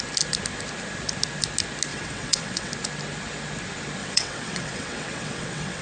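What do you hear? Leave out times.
Scattered sharp little metallic clicks of a shim and pick working in the brass core of a Master Lock 410 padlock during core shimming.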